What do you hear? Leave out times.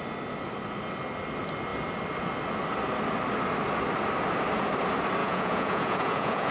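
JR 201-series electric commuter train running through an underground station at speed without stopping.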